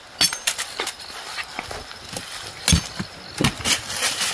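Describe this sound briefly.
A series of sharp knocks or chops at uneven intervals: about five louder ones with smaller taps between.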